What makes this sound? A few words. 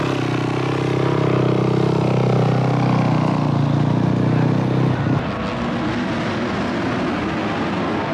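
dirt bike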